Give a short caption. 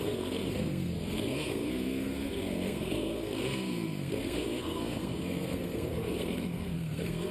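Honda CRF250 four-stroke single-cylinder motocross engine at race speed, heard from a camera mounted on the bike.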